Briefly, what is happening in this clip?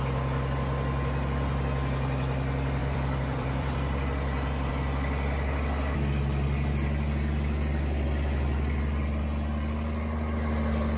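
Truck engine running at a steady speed.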